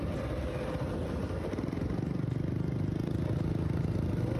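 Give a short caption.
Motorbike engine running during a ride, with heavy low rumble of wind on the microphone.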